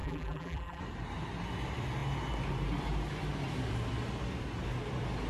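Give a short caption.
Roosevelt Island Tram aerial cabin drawing into its station.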